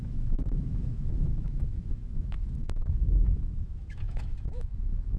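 Wind buffeting the camera microphone, an uneven low rumble with a few small clicks.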